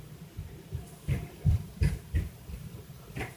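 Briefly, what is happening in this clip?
Footfalls from the apartment upstairs coming through the ceiling as dull low thuds, about half a dozen at irregular spacing.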